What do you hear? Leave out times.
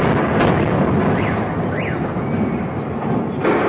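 Gas station explosion.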